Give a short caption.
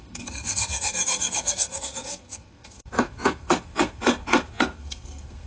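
Hand carving tools working a porous London stock brick.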